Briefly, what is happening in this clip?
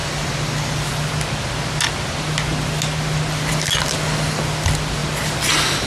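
Scattered sharp little clicks and ticks of small tools and plastic camera parts being handled.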